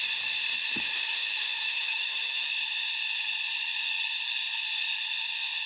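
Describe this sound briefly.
Loud, steady chorus of cicadas: a dense, unbroken high-pitched buzz.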